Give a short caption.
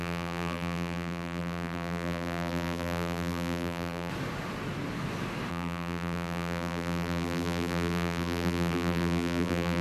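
Steady hum of engine and road traffic.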